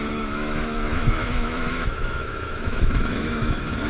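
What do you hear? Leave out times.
Enduro dirt bike engine running on a trail ride.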